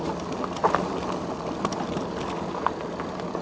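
Fat-tyred Himiway Zebra electric bike rolling over a hard-packed dirt trail with loose dirt on top: steady tyre and wind noise with scattered clicks and knocks as the bike rattles over the bumps, a cluster of them about half a second in, over a faint steady hum.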